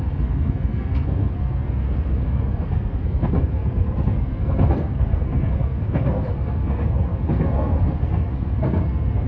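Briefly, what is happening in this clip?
Yokohama Municipal Subway Blue Line 3000A-series train running on open track, heard from inside its cab.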